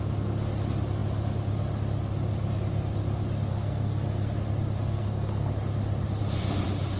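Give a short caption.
Tractor engine running steadily to drive a paddy thresher.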